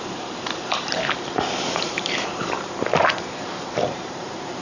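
A person drinking from a glass, gulping and swallowing, picked up close by a clip-on microphone: scattered wet clicks and swallows, the loudest about three seconds in.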